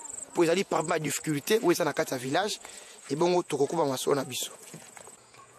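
A cricket's steady high trill behind a man talking; the trill stops shortly before the end.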